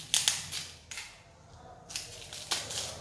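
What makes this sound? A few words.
plastic wrapping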